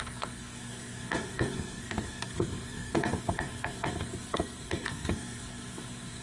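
Scattered sharp clicks and taps of computer keys, bunched in a quick run around the middle and stopping about a second before the end, over a faint steady hum.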